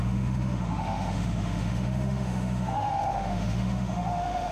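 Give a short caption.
A dump truck's diesel engine revving hard through a loud exhaust as the truck climbs the dirt slope out of the pit under load, its pitch rising and falling several times as the throttle is worked.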